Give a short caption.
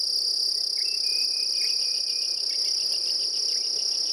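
Insects trilling in a loud, steady, high-pitched chorus that never breaks.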